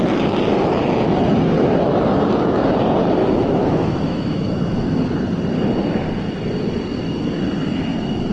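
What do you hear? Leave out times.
McDonnell Douglas F-15 Eagle's twin turbofan jet engines on a climbing departure.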